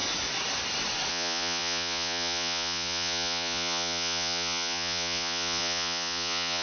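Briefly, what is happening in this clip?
Two steam locomotives, BR Standard Class 4 2-6-0 No. 76079 and LMS Stanier Black Five 4-6-0 No. 45407, moving slowly past at close range with a steady, loud hiss of steam escaping from the cylinders.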